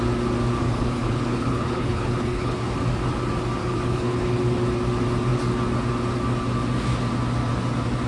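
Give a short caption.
Steady mechanical hum of running machinery, several constant tones held without change.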